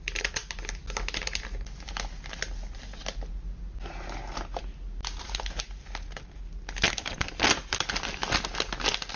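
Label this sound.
plastic packaging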